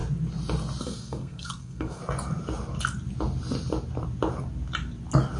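Close-miked chewing of sushi: soft, irregular wet mouth smacks and clicks.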